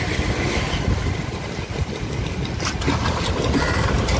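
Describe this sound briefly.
Crows cawing.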